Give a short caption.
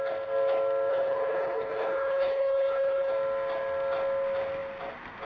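O scale model steam locomotive's onboard sound system blowing a multi-chime steam whistle.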